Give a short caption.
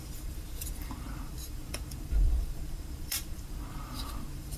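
Light clicks and ticks from handling a small printed circuit board while fitting a through-hole resistor, its wire leads pushed through the holes and bent over.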